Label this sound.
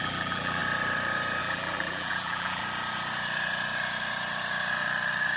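diesel generator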